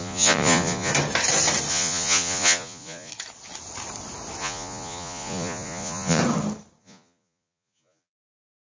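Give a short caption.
Metal tongs, grill grates and a metal baking sheet clank and scrape as a cedar plank of grilled salmon is lifted off a gas grill, with a few sharp knocks.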